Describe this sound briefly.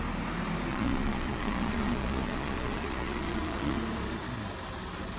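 JCB backhoe loader's diesel engine running under load, its pitch rising and falling again and again as the machine works and moves.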